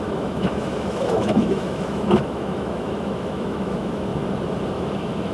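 Steady rush of strong storm wind and lake waves against a concrete breakwall, with wind buffeting the microphone. A few short splashes or knocks come between about one and two and a half seconds in, the loudest near two and a half seconds.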